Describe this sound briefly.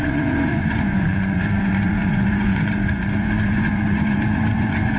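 Peugeot 205 GTi race car's four-cylinder engine heard from inside the stripped cabin, running hard at racing speed.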